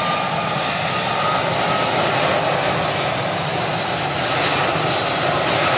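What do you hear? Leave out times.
Airliner's engines as it passes by.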